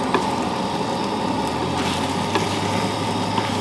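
Fried rice sizzling in a frying pan on a camp stove, with a few light taps of a wooden spatula against the pan, over a steady low hum.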